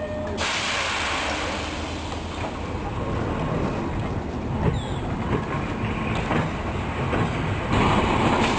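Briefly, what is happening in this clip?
Manx Electric Railway tram rolling on the rails during gravity shunting, with a steady rumble and clatter of wheels on track.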